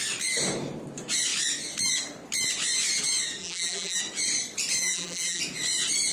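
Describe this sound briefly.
Caged parrots squawking over and over.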